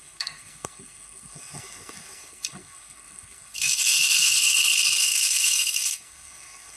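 Spindle gouge cutting a small groove into a wooden vase spinning on a lathe. After a few light clicks, a loud, high hissing cut starts about three and a half seconds in and lasts about two seconds.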